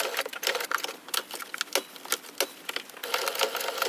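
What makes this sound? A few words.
sewing machine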